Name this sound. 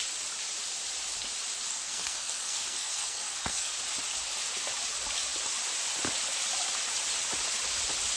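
stream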